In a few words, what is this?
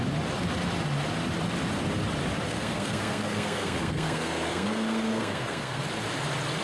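jet ski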